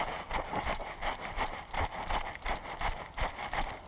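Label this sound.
footsteps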